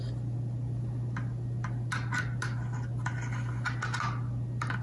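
Scattered light clicks and taps as a flat-blade screwdriver is handled and its tip set into the slot of the retaining screw on a MIOPS Splash control unit, over a faint steady low hum.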